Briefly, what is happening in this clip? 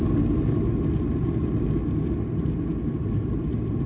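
Cabin noise of a Boeing 737-900ER taxiing, its CFM56-7B engines running with a steady whine over a low rumble.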